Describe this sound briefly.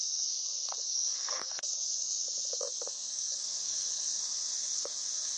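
Steady, high-pitched insect chorus, crickets or similar night-singing insects, running unbroken.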